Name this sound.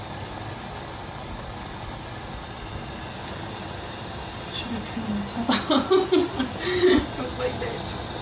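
spoon in can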